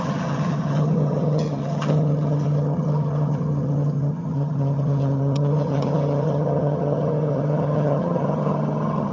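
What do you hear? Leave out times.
GAZ-51 rally truck's engine running hard under load.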